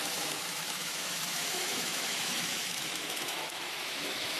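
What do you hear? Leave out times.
N gauge model trains running on the layout's track: a small-motor whirr and rail clatter that swells and fades as the trains pass.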